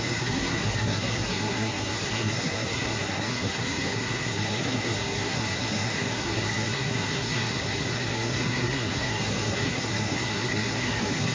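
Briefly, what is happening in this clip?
Steady road and engine noise heard inside a moving car's cabin, a low rumble under a hiss, with a thin steady high whine.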